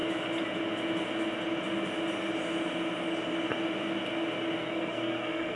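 Steady hum of computers running as they boot, with a constant low tone, the fans and spinning drive of the netbooks. A single faint click comes about three and a half seconds in.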